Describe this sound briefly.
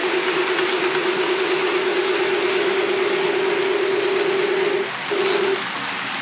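Model Union Pacific diesel locomotive running on its layout.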